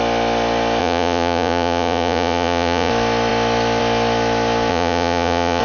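Honda gasoline water pump's small four-stroke engine running at a steady, unchanging speed while it pumps water from a tank out to a hose.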